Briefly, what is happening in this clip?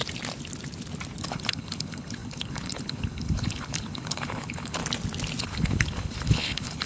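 Catfish flopping on wet mud, making irregular wet slaps and splashes over a trickle of water.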